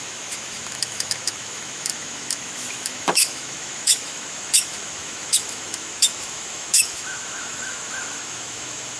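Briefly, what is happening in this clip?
Hand-operated vacuum brake bleeder drawing fluid from a front brake caliper.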